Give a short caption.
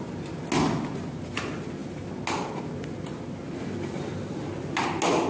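Wardrobe pipe poles knocking and clicking into plastic joint connectors as they are pushed together by hand: about eight sharp, irregular taps.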